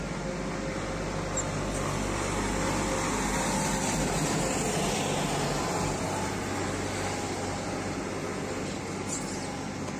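Road traffic noise: a steady rumble and hiss from passing vehicles, swelling about three and a half seconds in as one goes by, then easing.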